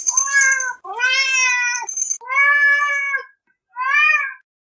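Domestic cat meowing four times in a row, drawn-out meows with the last one shorter.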